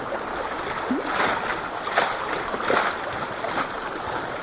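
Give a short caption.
Fast river water rushing and slapping against the hull of a small paddle boat.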